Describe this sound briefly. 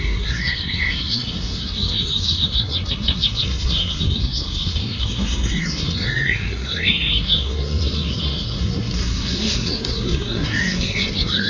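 Mixed birdsong: several birds singing and calling at once, with a steady run of short chirps, whistles and quick trills, over a steady low rumble.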